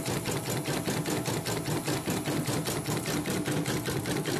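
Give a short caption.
CNY E900 computerised embroidery machine stitching a test design: a rapid, even clatter of needle strokes, steady throughout. It is a test run after a mainboard repair, and the machine runs in a way the repairer judges to be all right.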